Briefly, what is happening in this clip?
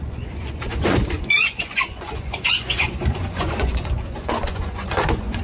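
Puppies' paws tapping and scraping on wooden deck boards.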